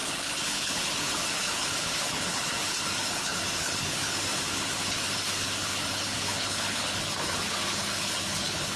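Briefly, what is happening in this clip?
Laser marking machinery running steadily: an even low hum.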